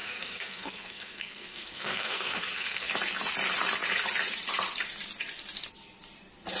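Hot oil in a wok sizzling and crackling as chopped ginger is added to a tempering of popped mustard and fenugreek seeds. The sizzle starts suddenly, breaks off briefly near the end, then resumes.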